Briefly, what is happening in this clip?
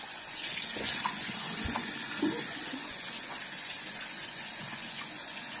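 Bathroom sink faucet running steadily, its stream of water hissing into the basin, with a few faint brief knocks along the way.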